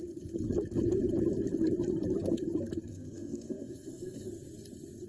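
Underwater recording: a steady low rush of water noise, with a louder burst of bubbling air about half a second in that lasts about two seconds.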